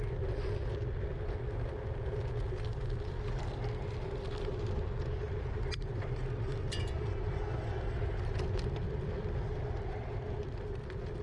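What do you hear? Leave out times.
Ride noise from an e-bike on the move.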